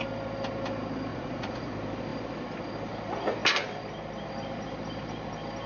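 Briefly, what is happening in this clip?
Kobelco mini excavator's diesel engine running, its note swelling in stretches as it works.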